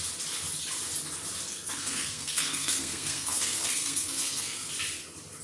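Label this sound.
tap water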